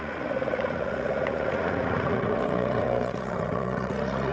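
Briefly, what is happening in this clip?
Car engine being driven hard on a loose dirt course: a steady loud note.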